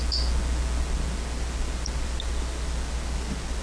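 Three faint clicks of a computer mouse, two of them close together about two seconds in, over a low steady hum.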